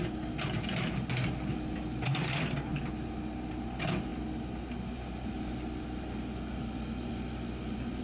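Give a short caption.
Komatsu PC78US mini excavator digging soil: its diesel engine runs steadily while the steel bucket scrapes and knocks, with many sharp clanks.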